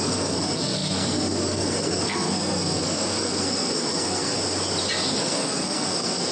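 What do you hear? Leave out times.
A dense chorus of field insects singing: a steady, high-pitched, unbroken drone, with a few faint short clicks here and there.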